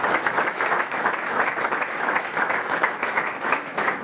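A roomful of people applauding: dense, steady hand-clapping from a large group.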